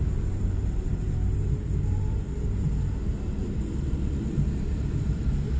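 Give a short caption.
Steady low rumble of a vehicle driving on a city street, with motorcycles in the traffic around it.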